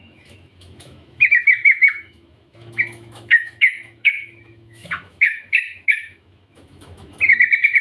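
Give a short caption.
Yellow-vented bulbul (trucukan) calling.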